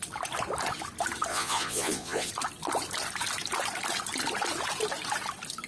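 Water dribbling and splashing in quick, irregular drips as a plastic animal toy is rinsed by hand in clean water.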